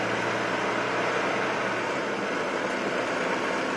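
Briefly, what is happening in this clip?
Steady road noise from inside a car driving on a dirt road: tyre rumble with a low engine hum that drifts slowly in pitch, growing slightly louder.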